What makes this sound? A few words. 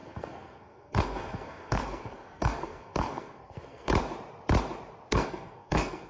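pistol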